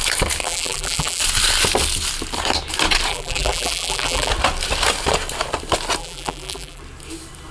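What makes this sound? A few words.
plastic wrap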